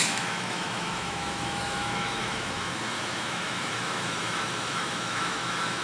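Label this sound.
hair clipper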